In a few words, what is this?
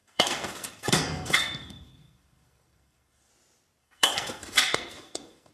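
baseball bat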